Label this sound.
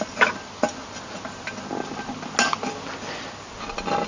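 pouring water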